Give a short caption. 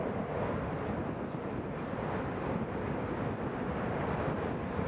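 C-17 Globemaster III's four Pratt & Whitney F117 turbofans at takeoff power as the jet lifts off, a steady, loud noise with no distinct tones.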